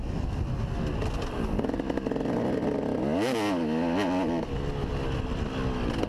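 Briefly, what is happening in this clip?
2003 KTM 250 SX two-stroke motocross engine, heard from the rider's helmet, revving up and falling back again and again as the rider accelerates, shifts and rolls off the throttle around a dirt track. Wind rush and the clatter of the bike over bumps run underneath.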